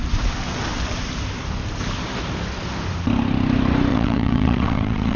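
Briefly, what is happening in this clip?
Motorboat engine running under way, with wind on the microphone and water rushing past.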